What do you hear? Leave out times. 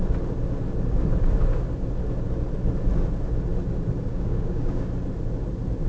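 Car interior driving noise: engine hum and tyre rumble on the road, steady and low-pitched.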